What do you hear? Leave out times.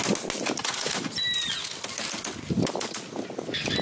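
Hammer tapping on bamboo strips of a woven frame, many sharp knocks in irregular quick runs.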